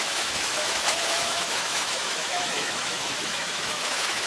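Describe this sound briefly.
Waterfall rushing.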